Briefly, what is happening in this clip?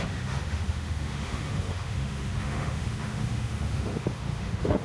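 Engines of cars and a lorry driving off a chain ferry onto the slipway: a steady low rumble.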